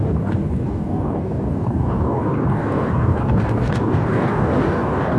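Wind buffeting the microphone of a moving motorcycle, over the motorcycle's engine, whose faint whine rises and falls in pitch.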